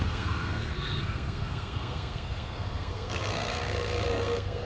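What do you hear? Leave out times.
Corded handheld electric massager buzzing with a steady low hum as it is pressed against the shoulder and upper arm.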